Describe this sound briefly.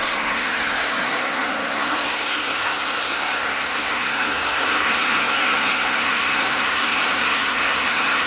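Isuzu NHR55 diesel engine held at raised revs on a test run, with the freshly rebuilt turbocharger whistling through its open compressor inlet.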